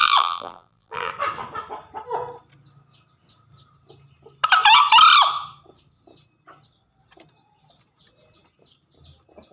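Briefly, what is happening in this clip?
Male green junglefowl crowing.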